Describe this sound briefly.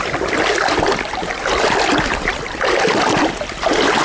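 River water flowing over a shallow riffle, a steady babbling wash.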